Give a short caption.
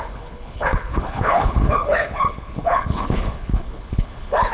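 Small dogs barking and yipping over and over, in quick runs of short, high barks.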